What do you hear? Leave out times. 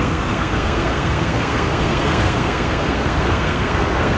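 Steady rush of wind and traffic noise while riding a motorbike through busy city traffic, with the engines of the surrounding scooters and cars running.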